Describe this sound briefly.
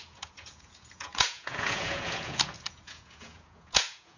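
Chainsaw chain brake handle being pulled back and pushed forward by hand, the mechanism snapping into place with sharp clicks: five loud snaps and several lighter ones.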